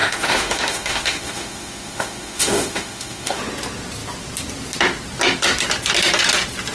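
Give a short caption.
Precision screwdriver and hands at work on the plastic underside of a ThinkPad X230T: scattered clicks, taps and knocks as screws are driven in during reassembly.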